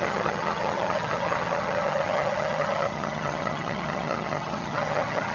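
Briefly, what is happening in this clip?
Scania 470 truck's 12-litre straight-six diesel engine idling steadily.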